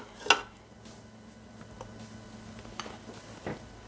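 Sausage pieces tipped from a glass bowl into a Thermomix's stainless-steel jug, with one short clink of bowl against jug about half a second in, then a few faint light knocks.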